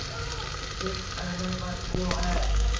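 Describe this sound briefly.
Chopped onions hitting hot oil in an aluminium pressure cooker, setting off a sudden loud sizzle that settles into a steady frying hiss. Three sharp knocks stand out over it, the last the loudest.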